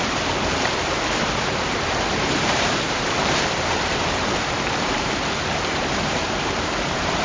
Boat trip on the Seine, from the deck of the "Aurora".
Paris, France, 17 August 2014, 12:30